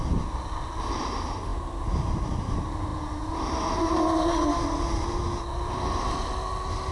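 Home-built quadcopter's motors and propellers humming in flight on a 3S battery, the hum swelling and easing as the throttle changes and loudest about three and a half to four and a half seconds in. Wind rumbles on the microphone underneath.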